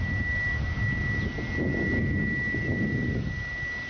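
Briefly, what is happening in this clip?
Hyundai Veloster 1.6 GDI four-cylinder engine idling steadily.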